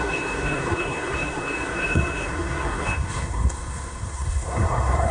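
Distant locomotive air horn sounding as a train approaches: a long multi-note chord ends a little past halfway, and after a short pause another blast begins near the end.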